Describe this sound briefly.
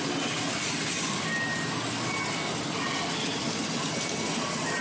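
Battery-powered Plarail toy trains running on plastic track, a steady whirring, clicking clatter.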